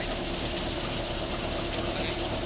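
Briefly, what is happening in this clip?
Multi-crop grain cleaner running.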